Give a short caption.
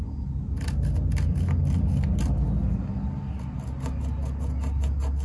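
Pencil scratching on a metal sheave part, a quick run of short, sharp scratchy strokes marking a T for top, over a steady low rumble.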